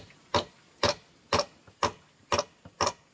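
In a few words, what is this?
hand tool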